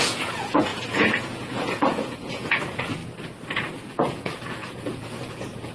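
Irregular light knocks and shuffling as people walk up to a wooden table and sit down at it, several short sharp clicks spread unevenly over a low steady hum.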